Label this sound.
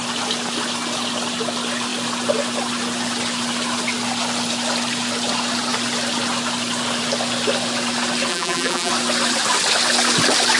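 waterfall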